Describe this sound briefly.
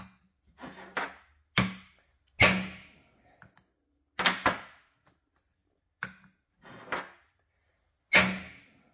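Hammer blows on a ball-peen hammer held as a punch against a metal disc on a steel workbench, pressing an indentation into a walking-beam cap.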